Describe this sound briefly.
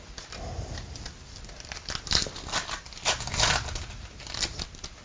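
A trading-card pack wrapper torn open and crinkled by hand.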